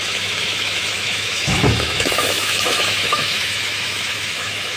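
Chicken curry sizzling steadily in a pan, with a few knocks from stirring against the pan about two seconds in.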